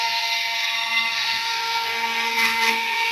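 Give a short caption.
Small handheld rotary tool with a wire-brush bit running at a steady high-pitched whine. The tone swells in short spells as the brush is pressed against a pinball coil's wire terminal lug.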